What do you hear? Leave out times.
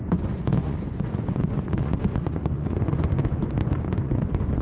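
Distant fireworks display: a continuous, dense run of booms and crackling bursts overlapping one another without a pause, the low rumble of the bangs strongest.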